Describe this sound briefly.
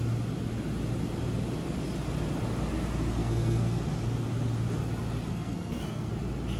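Chiba Urban Monorail suspended train arriving at the platform: a steady rumble with a low hum from its rubber-tyred bogies running inside the overhead track beam.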